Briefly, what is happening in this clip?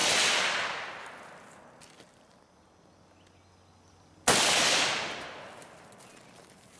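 Gunshots fired in a shooting drill.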